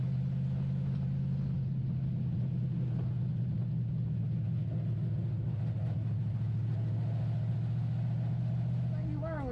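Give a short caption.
Dirt-track crate race car's V8 engine running, heard from inside the cockpit.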